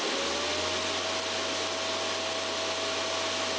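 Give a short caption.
Delta QFR1212GHE 120 × 38 mm high-speed PC cooling fan spinning up.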